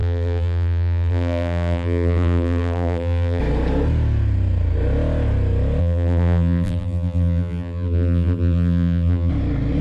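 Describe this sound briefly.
Adventure motorcycle engine revving up and down in bursts while the bike is ridden and pushed up a steep, loose rocky climb.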